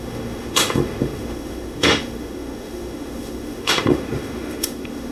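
Handling noise as hands work yarn tails through a crocheted toy: several short, sharp clicks and taps, the loudest a little past one and a half seconds in, over a faint steady hum.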